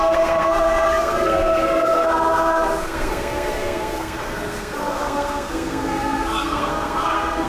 Prva gimnazija, Maribor, Slovenia - school choir, fountain, swallows, passers-by, cars
10 May, 11:15